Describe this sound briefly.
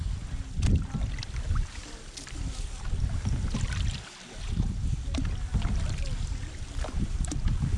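Water rushing and lapping against a moving canoe close to the microphone, with uneven wind rumble on the microphone that dips briefly a few times.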